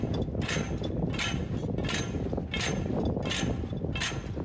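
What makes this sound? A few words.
knocking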